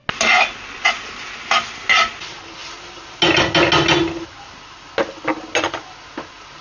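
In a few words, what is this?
dishes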